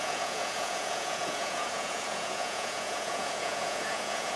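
Ford Model T's four-cylinder engine running as the open car drives along at a steady speed, heard as a loud, even rush of engine, wind and road noise that holds level throughout.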